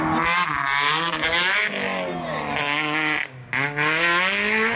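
Tubular off-road buggy's engine revving hard, its pitch climbing and falling again several times as it is blipped and driven, with a brief drop about three and a half seconds in.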